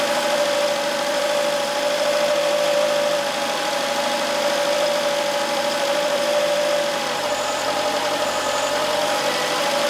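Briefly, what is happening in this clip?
Small vacuum pump running steadily with a constant mid-pitched hum, sucking old brake fluid out of the master cylinder reservoir through a tube into a catch jar.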